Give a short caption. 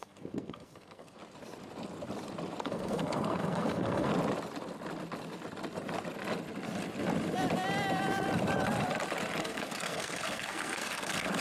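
Plastic wheels of a child's pedal tractor rolling over a gravel path.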